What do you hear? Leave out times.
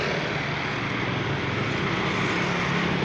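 Street traffic passing.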